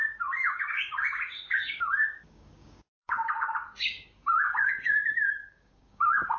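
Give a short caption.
White-rumped shama singing loudly: varied whistled phrases with long runs of quick repeated notes, broken by short pauses.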